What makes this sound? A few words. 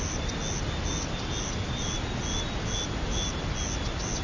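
insects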